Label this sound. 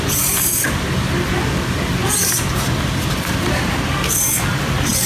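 servo motor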